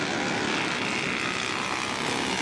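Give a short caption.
Vintage flat-track racing motorcycle engines running hard around a dirt oval, their pitch rising and falling as the bikes accelerate and back off.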